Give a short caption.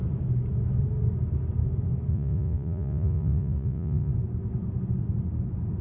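Steady low rumble of a car's engine and tyres at expressway speed, heard from inside the cabin.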